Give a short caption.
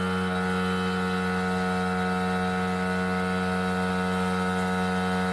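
Air compressor motor running with a steady, even hum, supplying the spray gun.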